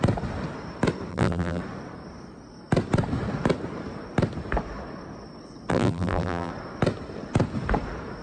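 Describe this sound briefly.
Aerial firework shells bursting in a rapid, continuous series of sharp bangs, many coming in tight clusters, each trailing off in a low rumble.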